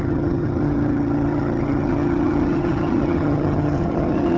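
Honda XLX 250R's single-cylinder four-stroke engine running under way at a steady, moderate speed, its note holding even.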